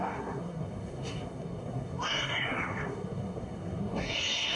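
Calico cat meowing faintly three times: a short call at the start, a rising-and-falling meow about two seconds in, and a louder, wavering one near the end.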